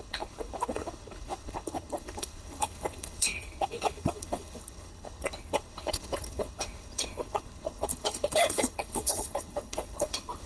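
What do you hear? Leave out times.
Hens clucking as they forage.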